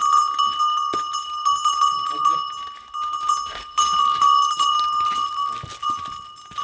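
Cowbell hanging from a walking cow's neck, clanking again and again with each step, the same ringing tone held throughout.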